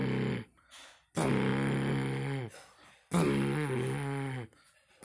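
A man's voice making long, drawn-out vocal sounds without words, each held for about a second and a half at a fairly steady pitch with slight bends, four times with short pauses between.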